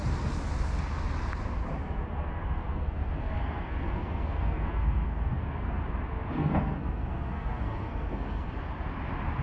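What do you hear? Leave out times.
Steady city road traffic on a rain-wet street: a low rumble of engines with an even tyre hiss.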